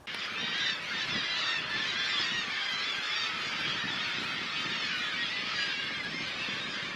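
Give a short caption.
A dense chorus of many birds calling at once, overlapping and continuous.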